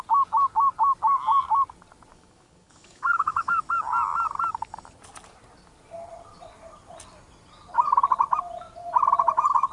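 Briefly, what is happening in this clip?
Zebra dove singing: phrases of rapid, staccato cooing notes, one after another with short pauses between them.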